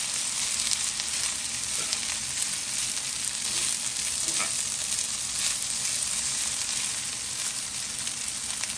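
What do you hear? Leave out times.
Fried rice with bok choy sizzling steadily in a hot nonstick wok as it is stirred and tossed with a spatula.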